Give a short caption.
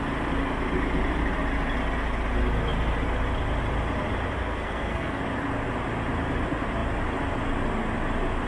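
Paccar MX-510 diesel engine of a DAF XF105 tractor unit idling steadily.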